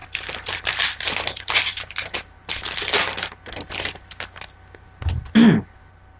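Foil Magic: The Gathering booster pack wrapper being torn open and crinkled by hand, a rapid run of crackles and rustles for about five seconds, followed by a single short low sound near the end.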